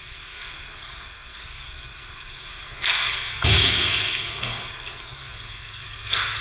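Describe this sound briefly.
Ice hockey play heard from the rink glass.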